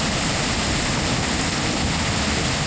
Hard rain and thunder
Thunderstorm with lightnings and heavy rain recorded in my garden at night
rain, lightning, thunder, thunderstorm